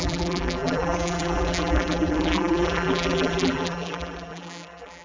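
Turbocharged LS-swapped Fox-body Mustang drag car accelerating hard, its engine pitch climbing steadily for about three seconds before the sound fades out.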